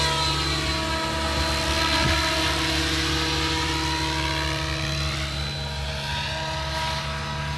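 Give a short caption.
Align T-Rex 700E electric RC helicopter flying: a steady rotor drone and motor whine with a sweeping, flanging whoosh as it lifts off and climbs away.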